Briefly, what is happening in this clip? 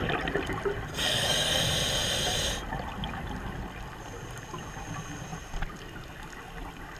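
Scuba diver breathing through a regulator underwater.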